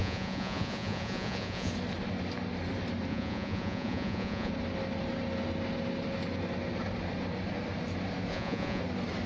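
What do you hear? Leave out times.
Boat's engine running with a steady low drone, heard from inside the wheelhouse, under a constant rush of water and wind as the boat ploughs through rough sea.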